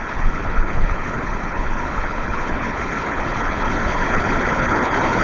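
Steady rushing of white water pouring over a river weir, with low wind buffeting on the microphone.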